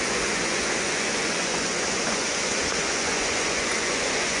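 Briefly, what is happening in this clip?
Steady rushing of a waterfall.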